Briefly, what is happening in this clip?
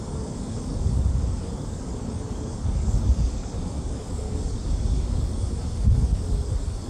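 Steady high-pitched chorus of insects, with wind rumbling and gusting on the microphone underneath.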